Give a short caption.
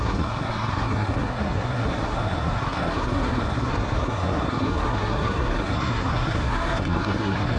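Kawasaki KLR 650's single-cylinder four-stroke engine running under way on a dirt road, heard from a camera on the bike with wind and road noise.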